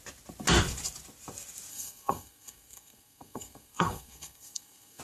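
Sharp knocks and handling on a wooden gunstock as its steel rifle barrel is worked loose and pulled out of the barrel channel: one loud knock about half a second in, another about three and a half seconds in, with light rubbing and small ticks between.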